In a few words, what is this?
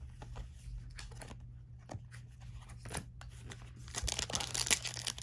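card pack wrapper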